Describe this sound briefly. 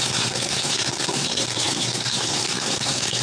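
Ribeye steak sizzling in melted butter in a frying pan: a steady hiss as the butter is spooned over the meat to baste it.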